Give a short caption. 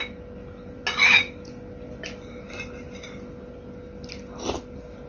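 Eating with a metal spoon and fork from a white soup plate: scattered clinks and scrapes of the cutlery on the plate, mixed with chewing and mouth sounds, over a faint steady hum.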